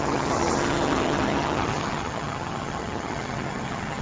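Road traffic noise: a vehicle goes by, swelling about a second in and fading, then a steady low hum stays under it.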